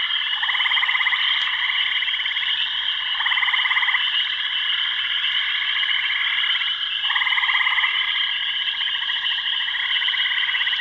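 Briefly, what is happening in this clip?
A chorus of frogs calling.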